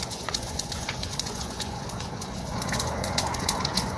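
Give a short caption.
Dry scrub burning, with scattered sharp crackles and pops over a low wind rumble.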